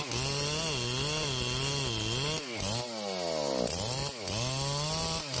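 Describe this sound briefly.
Large two-stroke chainsaw running at full revs, cutting through trembesi (rain tree) wood; its engine pitch dips and climbs back several times as the load in the cut changes.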